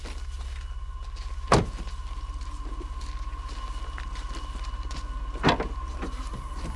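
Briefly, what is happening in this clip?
A car's trunk being unlocked and handled.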